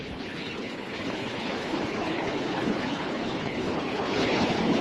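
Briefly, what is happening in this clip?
Surf breaking and washing up a sandy beach, with wind buffeting the microphone.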